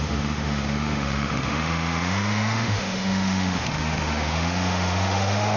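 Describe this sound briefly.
A Willys Jeep's M151 Mutt four-cylinder engine running while the Jeep is driven, its pitch rising and falling again and again as it speeds up and eases off.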